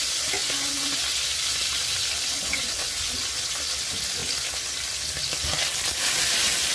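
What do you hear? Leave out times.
Fish frying in hot oil in a pan: a steady, loud sizzle that starts abruptly as the fish goes into the oil.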